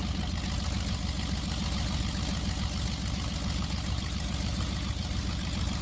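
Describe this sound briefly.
Radial engine of a 1935 Waco YMF biplane running steadily at idle, just after a cold start.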